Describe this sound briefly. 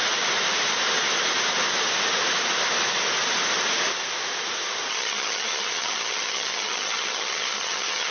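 Water pouring down a partly frozen waterfall and through its icy stream, a steady rushing hiss.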